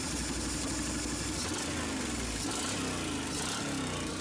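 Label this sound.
car engine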